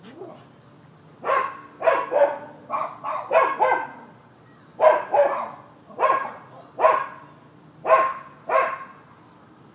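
Dog barking repeatedly: about a dozen barks in short irregular runs, with a brief pause about four and a half seconds in.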